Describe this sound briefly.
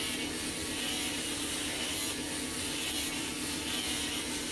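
Electric hair clippers running with a steady buzz while cutting through long hair as a head is shaved down.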